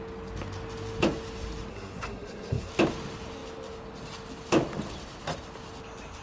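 Three heavy knocks of a bishop's wooden crozier on the cathedral's great wooden door, about one and three-quarter seconds apart, with a few fainter taps between. Under them a church bell's hum fades away.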